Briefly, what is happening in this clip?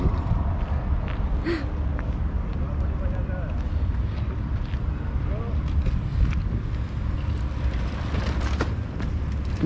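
Outdoor ambience dominated by a low, uneven wind rumble on the microphone, with a few faint, short voice-like calls in the distance.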